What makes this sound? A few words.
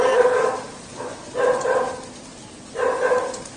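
dog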